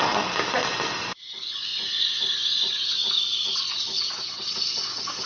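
Breville Barista Pro's steam wand steaming milk in a stainless steel pitcher: a steady hiss that starts suddenly about a second in, after a short stretch of fainter noise.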